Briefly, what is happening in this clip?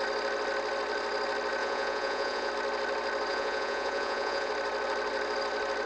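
8mm film projector running: a steady mechanical whir with constant tones, unchanging throughout.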